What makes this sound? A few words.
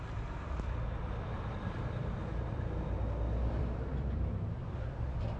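vehicle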